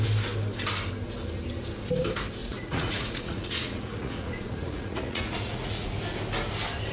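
Kitchen clatter of utensils and pans being handled: irregular knocks and clinks, the sharpest a metallic clink about two seconds in, over a steady machine hum.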